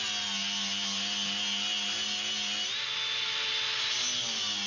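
Angle grinder fitted with a worn flap disc, running and grinding down a stainless steel weld, its pitch dipping slightly now and then as the disc bears on the metal.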